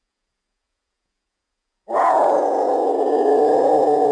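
Cougar (mountain lion) giving one loud, harsh, drawn-out call that starts abruptly about one and a half seconds in and holds steady for about three seconds.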